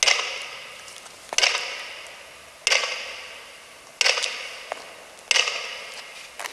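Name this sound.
metronome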